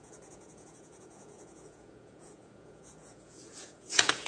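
Graphite-and-colour pencil scratching faintly on sketchbook paper in quick back-and-forth strokes as a swatch is shaded in. A few sharp clicks and taps come near the end and are the loudest sounds.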